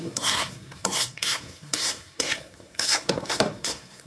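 A spoon stirring pasta in a cream sauce in a pan on the stove, scraping against the pan in short, irregular strokes, about two or three a second.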